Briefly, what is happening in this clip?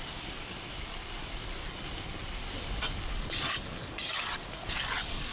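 A slotted metal ladle stirring and scraping meat and potatoes frying in a cast-iron cauldron over an open fire.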